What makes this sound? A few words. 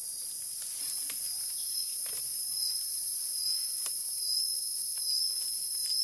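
insects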